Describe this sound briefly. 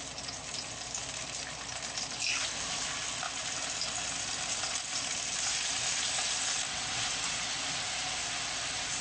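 Garlic cloves and chicken thighs sizzling in hot oil in a frying pan, turned with tongs.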